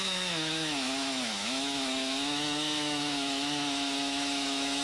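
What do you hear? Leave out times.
A two-stroke chainsaw running at speed while it cuts into a standing tree trunk.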